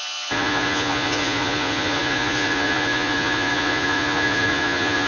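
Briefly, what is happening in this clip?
Vertical milling machine running steadily while its boring head bores a precise hole in a metal lead screw mount, with several steady machine tones.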